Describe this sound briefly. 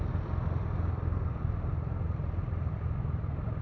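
Triumph Rocket III Classic's 2.3-litre three-cylinder engine running steadily while the bike rides at low speed, a constant low drone with no marked revving.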